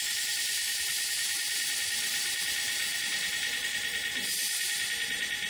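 Pressurised oxygen-free nitrogen hissing out through a refrigeration manifold gauge set and its service hose, starting suddenly, with a brief louder surge a little after three and a half seconds in: the 5-bar test pressure being vented from the system before evacuation.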